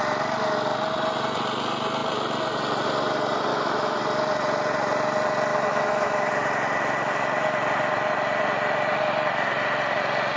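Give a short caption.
Small petrol engine of a homemade vertical-tine rotary cultivator running steadily under load as it tills soil, with a steady whine over the engine note.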